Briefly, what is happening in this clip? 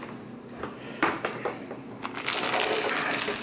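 Cardboard packaging handled with scattered knocks and taps on a wooden table.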